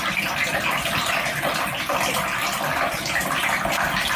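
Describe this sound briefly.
Thin stream of water running steadily from a bathtub tap and splashing into the empty tub.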